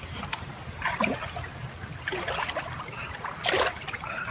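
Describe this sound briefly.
Shallow creek water trickling, with several short splashes as a boxer dog and a man shift about while wading in it.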